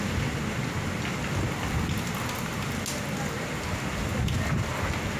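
Steady rain falling, with scattered sharper drop ticks and a few louder bursts near the end.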